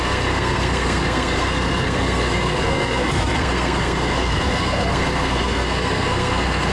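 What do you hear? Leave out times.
Car engine idling steadily.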